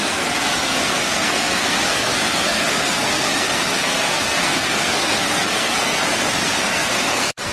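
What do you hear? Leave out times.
Steady rushing of the Kravica waterfall on the Trebižat river, its water falling over tufa ledges into the pool.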